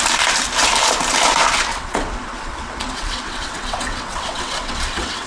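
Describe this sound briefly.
A metal spoon stirring red jelly mix in a small metal bowl, clinking and scraping against its sides in irregular strokes.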